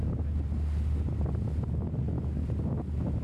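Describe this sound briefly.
Wind buffeting the microphone over the rush and splash of a ship's bow wave cutting through open water, with a steady low rumble underneath.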